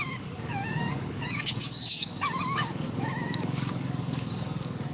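Infant long-tailed macaque crying: repeated high, wavering calls, with a short loud harsh burst about two seconds in, the cries growing fainter after about three seconds.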